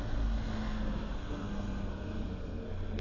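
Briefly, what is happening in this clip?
Mercedes-Benz Citaro Facelift city bus idling at a stop, a steady engine hum with a faint whine that slowly falls in pitch.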